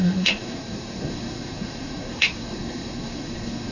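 Finger snaps keeping time for unaccompanied singing: two sharp snaps about two seconds apart. The tail of a held sung note dies away at the very start.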